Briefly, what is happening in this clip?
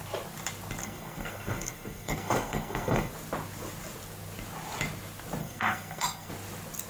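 Table knife scraping and clinking against a plate and a bread roll as butter is spread on it, in short scattered bouts.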